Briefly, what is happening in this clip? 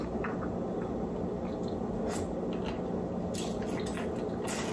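Small wet clicks and squishes of sauce-covered seafood-boil shellfish being peeled by hand and eaten from the fingers, scattered irregularly over a steady low hum.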